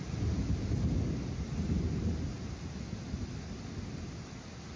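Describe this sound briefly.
Heavy tropical rain falling steadily.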